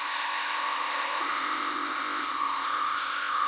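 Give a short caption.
Cordless drill driving screws through a steel shelf bracket into wall plugs.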